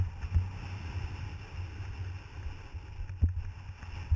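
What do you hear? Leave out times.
Downhill mountain bike running fast over a rough dirt track, heard through an action camera: a steady rush of wind with constant thumps and rattles as the bike hits bumps.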